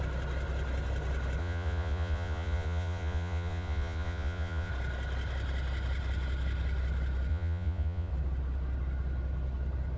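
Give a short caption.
Diesel engine of a 1996 Mack CH600 truck idling steadily, a low, even rumble.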